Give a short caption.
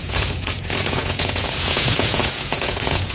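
A pile of dry brush and leaves burning with dense, irregular crackling, mixed with the rustle of dry vegetation as the pile is stirred.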